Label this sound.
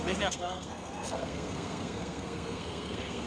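bus horn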